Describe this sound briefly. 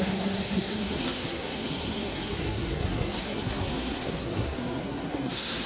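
Keihan electric train at a station platform: low underfloor rumble broken by several short bursts of air hiss.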